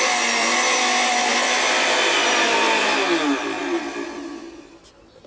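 Countertop blender running steadily as it blends yogurt with cloudberries, then switched off about two and a half seconds in, its motor whine falling in pitch as it winds down to a stop.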